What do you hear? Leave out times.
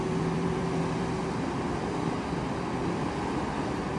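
Shacman dump truck's diesel engine running as the truck reverses into the bay.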